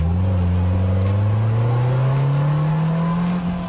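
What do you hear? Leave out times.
Polaris Slingshot engine accelerating.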